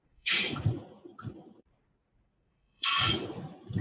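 Two short hissing bursts of noise close to the microphone, about two and a half seconds apart, each dying away within about half a second.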